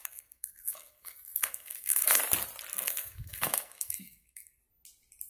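Clear plastic poly bag crinkling and rustling in irregular bursts as a folded T-shirt is handled and pulled out of it, stopping about four seconds in.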